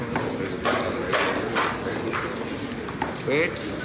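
Footsteps of hard-soled shoes on a wooden stage floor, a sharp click about every half second, over a murmur of voices.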